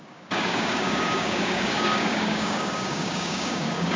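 Heavy diesel vehicle running, starting suddenly about half a second in, with a reversing alarm beeping about once a second.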